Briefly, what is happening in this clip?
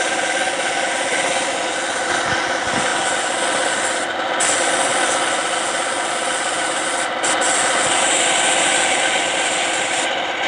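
Compressed-air spray gun hissing as primer is sprayed, the hiss stopping and starting several times over a steady machine hum.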